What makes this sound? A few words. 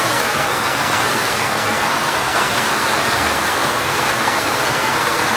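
rain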